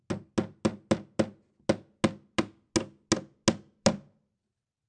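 Hammer driving a nail into wood: a run of about a dozen sharp strikes, roughly three a second, with a short pause after the first six, stopping a little over three and a half seconds in.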